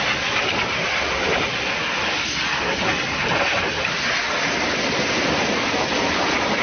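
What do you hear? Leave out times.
High-pressure washer lance spraying hot water onto a truck's dual wheel rim and tyre: a steady hiss from the jet, with a fluttering spatter as the spray strikes the metal and rubber.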